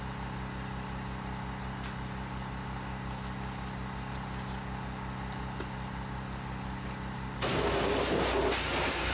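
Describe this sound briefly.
An engine running steadily at idle, a constant low hum with a fine rapid pulse.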